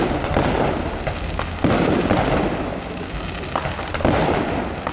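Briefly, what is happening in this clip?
Fireworks display: aerial shells bursting one after another in an irregular stream of sharp bangs, often several in quick succession, with crackling between them.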